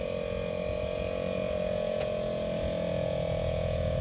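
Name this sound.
air compressor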